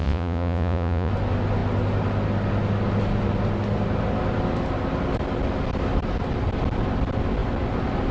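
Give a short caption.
Volvo B9TL double-decker bus heard from a seat inside while under way. Its 9.4-litre six-cylinder diesel runs at a steady hum under constant road noise, with a few faint rattles from the interior.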